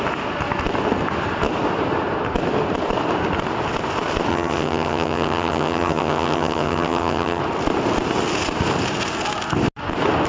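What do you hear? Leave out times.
Aerial fireworks display going off: a continuous dense crackle of many bursting shells with sharper bangs now and then.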